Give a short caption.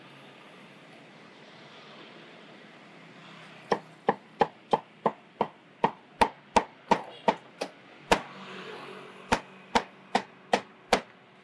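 Cleaver chopping roast pork on a thick wooden chopping block.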